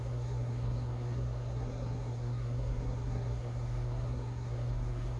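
Steady machine hum: a constant low drone with an even hiss over it, like a fan-type appliance running, and a few faint ticks near the end.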